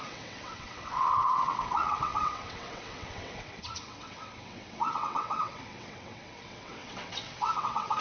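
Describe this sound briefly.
Local Indonesian zebra dove (perkutut) singing.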